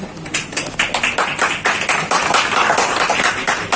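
A small audience clapping by hand: irregular, overlapping claps that begin about half a second in and quickly thicken into steady applause.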